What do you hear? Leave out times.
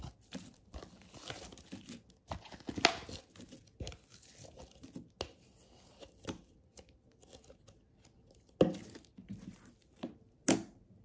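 Hands kneading, folding and stretching glossy brown slime. It gives off irregular sticky crackles and sharp clicking pops as air is squeezed out.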